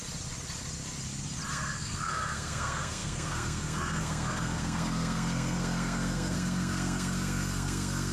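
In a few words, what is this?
vehicle engine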